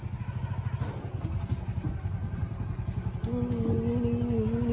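Single-cylinder motorcycle engine running at low speed with an even, rapid low pulsing as it tows a donkey cart. A steady humming tone joins in about three and a half seconds in.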